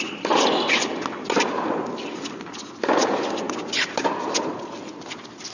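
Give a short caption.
Tennis rally.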